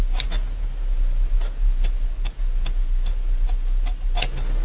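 Tailor's scissors snipping through blouse fabric: a series of faint, sharp clicks, irregular at about two a second, over a steady low hum.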